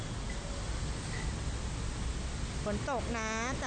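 Steady hiss of light rain and traffic on a wet street. A woman starts talking near the end.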